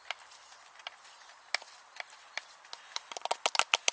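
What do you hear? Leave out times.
Wood fire crackling in a tin-can hobo stove.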